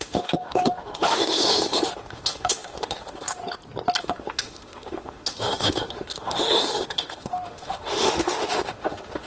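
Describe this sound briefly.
Close-miked eating of braised yellow-head catfish in sauce: wet chewing, sucking and slurping, with many sharp lip-smack clicks.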